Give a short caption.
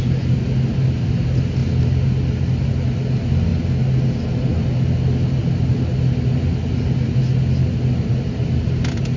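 Airliner cabin noise while taxiing: a steady engine rumble with a constant low hum, and a few faint ticks.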